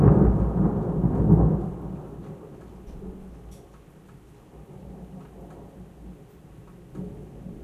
STE-036-nice thunder
Recording of a storm rumbling.